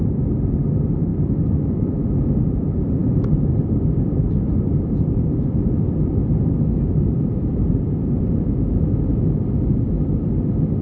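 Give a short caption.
Steady cabin noise of a jet airliner in flight, heard from a window seat: an even, low rumble of engines and rushing air.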